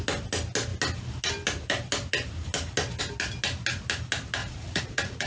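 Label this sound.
spoon on pomegranate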